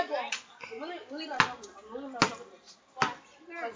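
Basketball dribbled on a concrete patio: about five sharp bounces, a little under a second apart.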